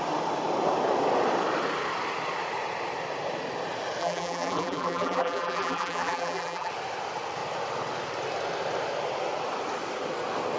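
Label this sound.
macaque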